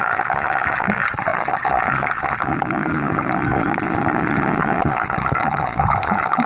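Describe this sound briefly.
Underwater reef ambience picked up by a submerged camera: a steady watery hiss dotted with many faint clicks.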